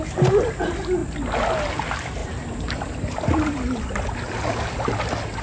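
Water splashing and lapping as a child paddles in a swimming pool, with faint voices in the background.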